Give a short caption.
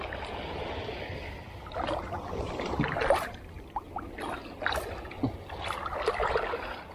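Hooked eel-tailed catfish (sembilang) splashing and thrashing at the water's surface as it is reeled in, in irregular splashes.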